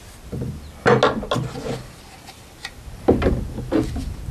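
Hollow knocks and clatter of PVC pipe fittings being set down and pushed together on a wooden workbench, with the loudest knock about a second in and a second run of knocks near the end.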